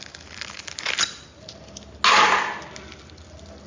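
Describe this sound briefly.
Old slime being handled and thrown out: scooped from a plastic tub with a metal fork, pulled apart by hand and dropped onto a plastic-bag-lined basket, giving scattered clicks, sticky tearing and plastic crinkling.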